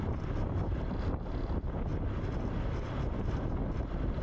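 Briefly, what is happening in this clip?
Honda Super Cub C125's single-cylinder four-stroke engine and exhaust running on the move, with steady wind noise on the microphone.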